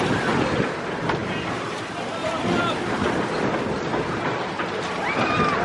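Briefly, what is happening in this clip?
Fairground din around a spinning Scrambler ride: the ride running, with a mix of voices and a couple of short calls from riders or bystanders, and wind buffeting the microphone.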